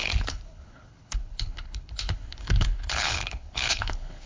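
Cordless drill-driver running in short bursts, driving the screws of a motor end cap down a little at a time, with sharp clicks and taps in between.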